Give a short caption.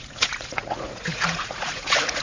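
Irregular wet slaps, crackles and rustling as live catfish are handled and flop against each other in a plastic tub among dry grass.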